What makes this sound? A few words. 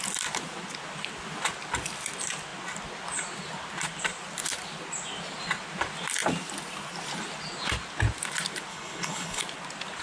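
clicks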